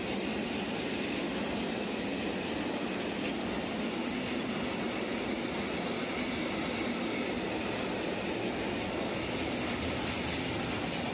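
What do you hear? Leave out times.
Long freight train of Eamos open high-sided wagons rolling past close by, a loud steady rumble and clatter of wheels on the rails.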